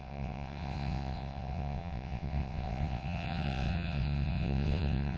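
An engine revving up and down, its pitch rising and falling in repeated swells, over a low rumble of wind on the microphone.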